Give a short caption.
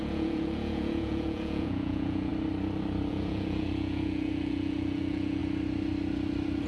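ATV quad-bike engine running steadily under way over a gravel trail, with tyre and wind noise.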